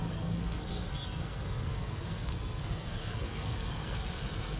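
Steady background din of a street food stall: an egg frying on a large flat iron griddle over a gas burner, with a low rumble of street traffic underneath.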